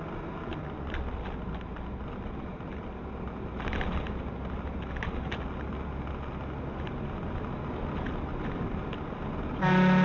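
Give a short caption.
Car horn.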